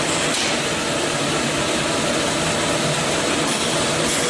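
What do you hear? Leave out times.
U-3102-E/PS shirt front creasing press working.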